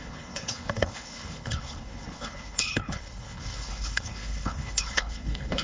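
Scattered sharp knocks and light metallic clinks, with one clink about three seconds in that rings briefly.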